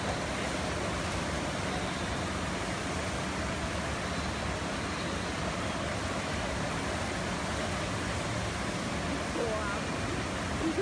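Steady rush of water pumped as a sheet up an indoor surf-simulator wave. A few brief voices come in near the end.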